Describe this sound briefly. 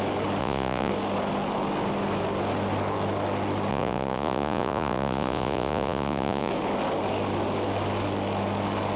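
USMC AH-1Z Viper and UH-1Y Venom helicopters running on the ramp, their twin turboshaft engines and four-blade rotors turning, a loud steady drone with a low hum.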